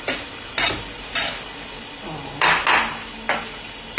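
Cooking utensils knocking and scraping against a frying pan while the millet in it is stirred: a string of separate sharp knocks, the loudest coming in pairs near the middle and near the end.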